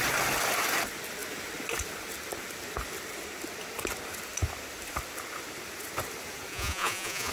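A small headwater stream trickling over mossy rocks, cutting off suddenly about a second in. After that it is quiet, with irregular light footsteps and taps on a rocky forest trail.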